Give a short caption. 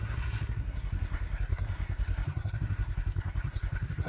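Off-road side-by-side UTV engine running steadily at low trail speed: a close, even, low pulsing rumble with a faint steady whine above it.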